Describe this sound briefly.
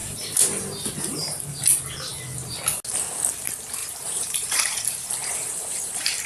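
Batik cloth being dunked and swished by hand in a tank of water, rinsing it. There are irregular splashes.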